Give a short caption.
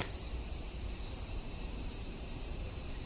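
Steady, dense chorus of insects, a continuous high-pitched hiss with no break, over a low rumble.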